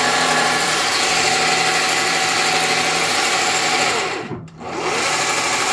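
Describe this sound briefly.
Mini lathe spindle running on a 1.2 hp brushless sewing-machine motor, a steady whir with gear noise.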